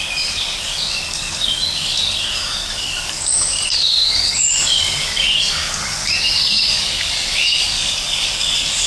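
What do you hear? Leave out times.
Birds singing, many overlapping chirps and short phrases, over a steady background hiss.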